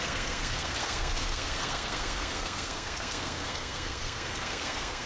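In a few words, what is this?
waves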